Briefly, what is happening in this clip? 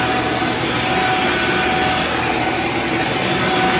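Shark Flex cordless stick vacuum running steadily as its floor head is pushed over carpet: an even rush of air with a steady motor whine and a high tone over it.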